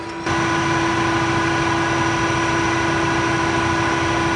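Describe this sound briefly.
Metal lathe drilling into a spinning workpiece with a large twist drill.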